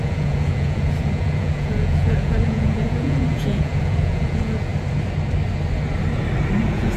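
Steady low rumble of a car's engine and road noise heard from inside the cabin.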